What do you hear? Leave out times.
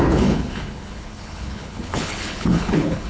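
Wooden picture frames and stretchers knocking and bumping as large paintings are handled, leaned against the wall and lifted into place: a string of irregular thumps and knocks, a few of them louder.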